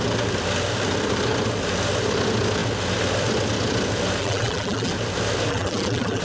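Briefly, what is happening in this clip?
Tractor-driven Mus-Max wood chipper chipping logs fed in by its loading crane: a loud, steady machine noise of the chipper running under load, with the tractor engine beneath it.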